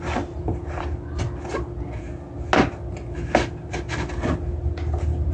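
Light clicks and knocks of a plastic oil jug and a plastic funnel being handled, with one sharper knock about two and a half seconds in and another a second later.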